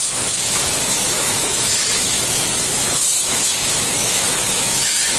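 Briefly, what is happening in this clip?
A loud, steady hiss, like rushing air or spray.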